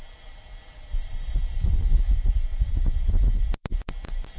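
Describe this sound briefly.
Wind on Mars buffeting the microphone of NASA's Perseverance rover.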